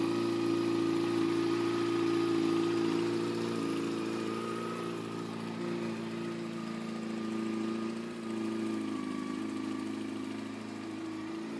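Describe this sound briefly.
Yamaha YZF-R6 inline-four sport bike cold start: a few light clicks and a short whir.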